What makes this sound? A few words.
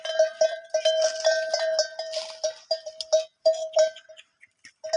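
bell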